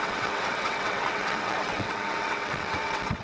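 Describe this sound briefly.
Southern Pacific EMD GP9 diesel locomotives running steadily at about 25 mph, engine tones held throughout, with repeated thumps from a flat spot on a locomotive wheel. Heard from a vehicle pacing the train, with its road and wind noise underneath.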